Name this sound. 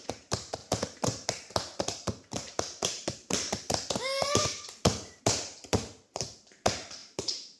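hand tapping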